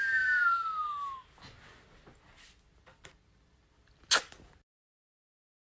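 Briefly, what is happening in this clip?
A person whistling one long note that jumps up.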